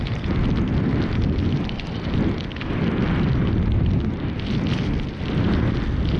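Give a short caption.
Snowboard sliding through fresh snow with wind buffeting the helmet-mounted camera's microphone: a loud, continuous deep rushing that swells and eases with the rider's turns.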